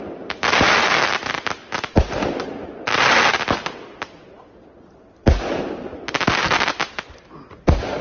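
Aerial fireworks bursting overhead: about seven sharp bangs, one every one to two seconds, with a hissing rush between them.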